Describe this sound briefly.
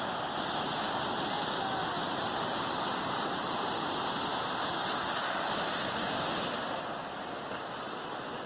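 Ocean surf breaking on a sandy beach.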